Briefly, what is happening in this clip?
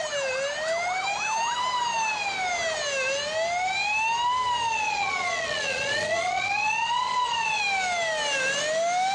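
Fire engine siren in wail mode.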